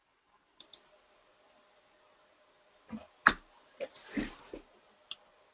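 A few faint clicks and knocks at a computer desk, in a cluster about three seconds in with one louder knock, over a faint steady hiss that comes in about half a second in.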